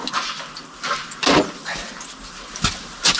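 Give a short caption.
Irregular knocks and clatters of hand tools and hardware being handled while a steel plate is fitted to a wooden post.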